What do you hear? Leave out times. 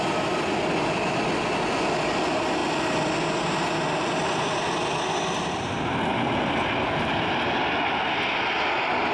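Jet airliner engines running at high thrust: a loud, steady rushing noise with whining tones, in the main part a Boeing 767-300ER's two turbofans on the takeoff roll. The sound changes abruptly a few times, as one shot cuts to the next.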